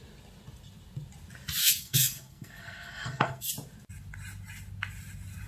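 A pencil working on watercolour paper: faint, short scratchy strokes about two seconds in and again near four seconds.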